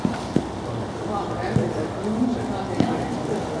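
A few short, dull thumps at irregular intervals, with faint distant voices in between.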